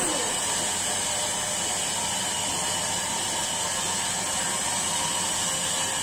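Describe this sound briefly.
Large vertical sawmill band saw running steadily and cutting lengthwise through a log, with a steady high whine.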